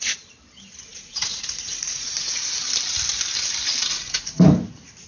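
Food sizzling on a grill, a steady hiss for about three seconds, then a single loud thump near the end as the grill lid is handled.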